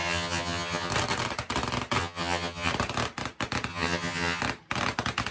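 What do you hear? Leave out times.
A long string of firecrackers going off in a rapid, continuous crackle of bangs, with a few brief breaks.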